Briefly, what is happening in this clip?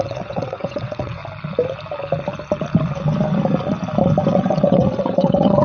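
Muffled water churning in an aquaponic fish tank, heard through a phone held underwater, with a wavering hum above it.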